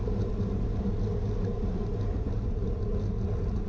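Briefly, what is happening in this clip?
Wind rushing over a GoPro microphone on a racing bicycle at speed: a loud, steady rush.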